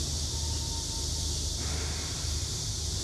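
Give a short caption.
Steady outdoor background noise: a loud, even high hiss over a low rumble, with no distinct events.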